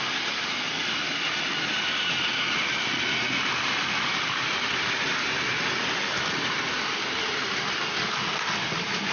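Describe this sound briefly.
Several battery-powered Plarail toy Shinkansen trains running together on blue plastic track: a steady whir of small motors and wheels rattling over the track, with sharp clicks here and there.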